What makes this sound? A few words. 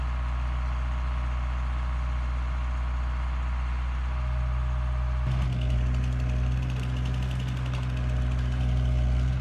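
grapple saw crane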